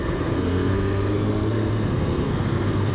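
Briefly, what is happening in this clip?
Brushless electric motor and three-speed gearbox of a 1/8-scale RC car driving, its whine rising and falling in pitch as the car speeds up and slows.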